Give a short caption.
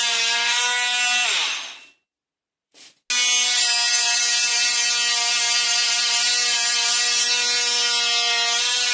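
Vityaz VMR-12 cordless oscillating multi-tool running with a steady buzzing whine as its blade works against a plastered wall, its pitch dipping now and then.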